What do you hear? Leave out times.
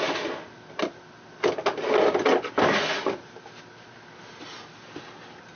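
Handling noise.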